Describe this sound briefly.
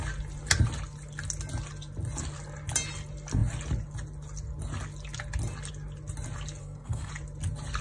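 Hands squeezing and mixing raw chicken breast pieces in liquid shio koji in a stainless steel bowl: irregular wet squelches and slaps.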